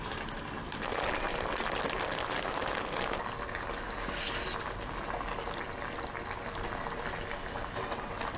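Soft-shell turtle and yam stew simmering in its pot, a wet, crackly bubbling that is louder for a couple of seconds near the start, then settles to a steady simmer.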